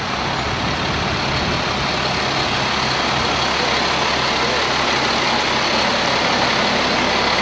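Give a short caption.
Utility service truck's engine idling steadily, an even low hum.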